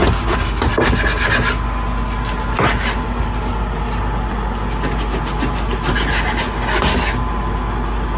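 A kitchen knife sawing through a boneless ribeye roast on a wooden cutting board, a soft rasping with a few sharp clicks, the loudest about two and a half seconds in.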